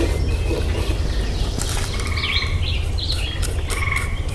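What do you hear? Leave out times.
Woodland birds calling in short chirps and whistles, with a frog calling close by. A steady low hum runs underneath.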